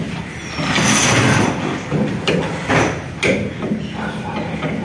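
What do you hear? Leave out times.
Socket wrench ratcheting and clinking against metal as bolts on a combine harvester's shaft flange are tightened by hand, with scattered clicks and short knocks at irregular intervals.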